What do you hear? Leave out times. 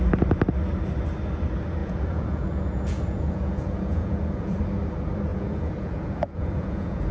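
Town-centre road traffic.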